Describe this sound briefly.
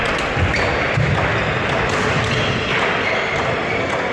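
Badminton rally: rackets striking the shuttlecock in sharp clicks at irregular intervals, with shoes squeaking on the court floor.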